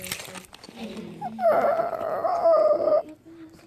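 A high-pitched whining voice held for about a second and a half, a little after a short rustle and a lower voiced sound.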